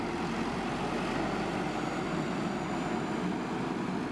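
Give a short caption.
JCB 3DX backhoe loader's diesel engine running steadily under load while the front loader bucket pushes and levels soil.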